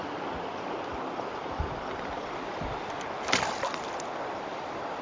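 Steady wash of flowing river water, with a couple of soft low thumps. About three and a half seconds in, a hooked smallmouth bass splashes hard at the side of the canoe as it is brought in by hand.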